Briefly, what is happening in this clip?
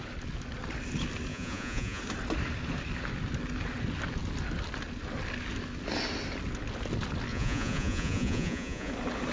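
Mountain bike riding over dirt singletrack: tyres rolling on dirt and the bike clicking and rattling over bumps.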